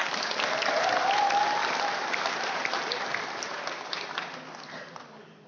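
Audience applauding: a dense patter of hand claps that fades away gradually toward the end, with a voice or two from the crowd mixed in near the start.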